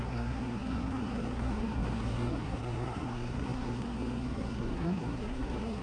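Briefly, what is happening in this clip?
Doosan DH55 mini excavator's diesel engine idling steadily, an even hum.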